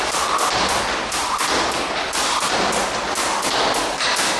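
Skipping ropes slapping the floor as several people jump rope at once: a fast, uneven run of sharp taps, about four a second.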